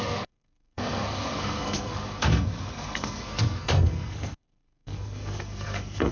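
Two loud thumps about a second and a half apart, with a few lighter clicks and knocks, over a steady tape hiss. The hiss cuts to dead silence twice, briefly, at the edits.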